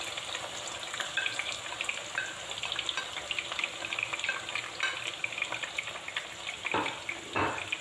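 Sliced red onions frying in hot oil in a frying pan, a steady sizzle full of small pops, with two louder short knocks near the end.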